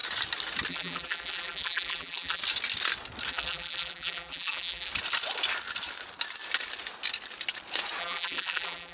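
Steel chain links of a Maggi Trak snow chain jangling and clinking as the chain is unfolded by hand, with sharper clacks among them. The jangling dies away near the end.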